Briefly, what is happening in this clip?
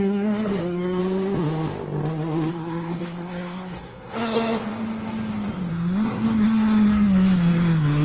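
Peugeot 106 rally car's engine revving hard with quick pitch steps between gears.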